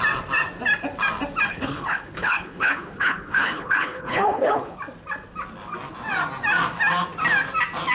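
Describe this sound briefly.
Domestic fowl calling.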